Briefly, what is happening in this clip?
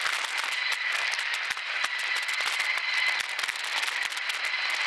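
Mountain bike ridden over a rough trail, heard through a camera fixed to the rider or bike: a dense, steady crackle and rattle of tyres and frame, with a steady high whine underneath.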